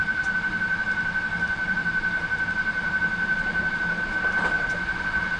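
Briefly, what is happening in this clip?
Hankyu 9300 series electric train running at a steady speed, heard from inside the car: an even rumble with one constant high-pitched whine and a few faint clicks from the track.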